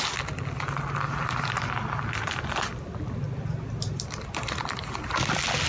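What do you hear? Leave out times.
Plastic mailer pouch and bubble wrap crinkling and rustling as they are handled and opened, with sharp crackles throughout.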